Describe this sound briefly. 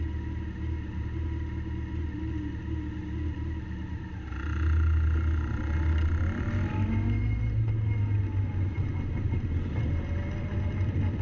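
Motorcycle engine running at low road speed, heard from on the bike.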